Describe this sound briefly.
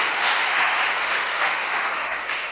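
Audience applauding.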